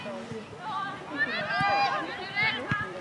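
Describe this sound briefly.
High-pitched women's voices shouting and calling out across an outdoor football pitch during play, with a few low thumps in between.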